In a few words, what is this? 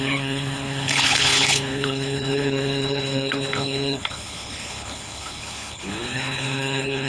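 human humming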